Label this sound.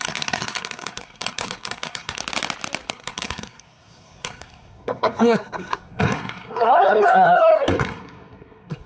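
firework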